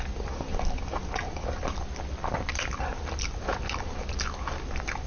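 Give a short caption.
A person chewing and biting close to the microphone, eating rice, curry and mutton rib meat by hand: many irregular sharp mouth clicks, over a steady low hum.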